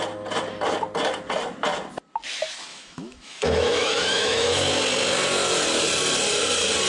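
A quick run of clicks and clatter as the abrasive cut-off saw is set up. Then, a little over halfway through, the saw starts suddenly and grinds through steel tubing with a steady loud rasp, its whine rising as the motor spins up and then holding steady.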